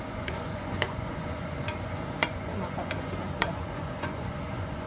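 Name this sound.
spatula in wok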